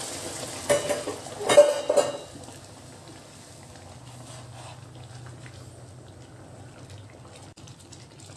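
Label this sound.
cooking sizzle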